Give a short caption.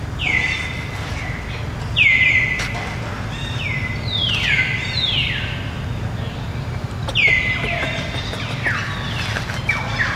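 Many high chirping animal calls, each a short downward-sliding note, coming one after another and often overlapping, over a steady low rumble.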